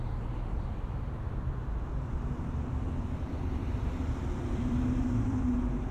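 Street traffic rumbling steadily, with a passing vehicle's engine hum that swells about halfway through and fades near the end.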